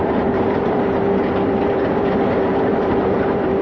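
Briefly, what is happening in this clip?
Longwall shearer's pick-studded cutting drum turning at the coal face: a loud, steady mechanical rumble with a constant hum and a few faint clicks.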